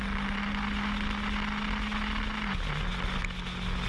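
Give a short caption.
Heavy wind rush on the microphone of a motorcycle at road speed.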